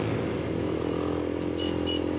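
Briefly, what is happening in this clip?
Motorstar Z200X engine running steadily at cruising speed, heard from the rider's seat over wind noise.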